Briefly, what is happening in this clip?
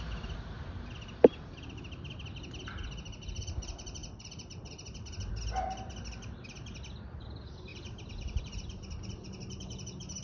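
Small birds chirping steadily and high, with brief dropouts.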